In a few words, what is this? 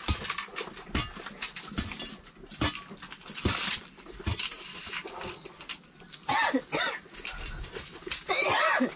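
hoe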